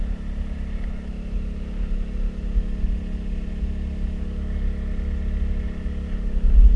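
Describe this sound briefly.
Steady motor hum aboard a bowfishing boat under way.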